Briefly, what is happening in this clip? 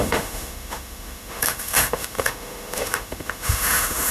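Masking tape being peeled off a cardboard rocket body tube along the edges of freshly laid epoxy fin fillets.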